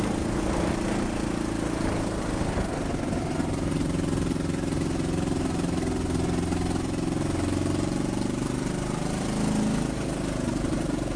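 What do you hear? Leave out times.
Quad bike (ATV) engine running steadily while riding along a street.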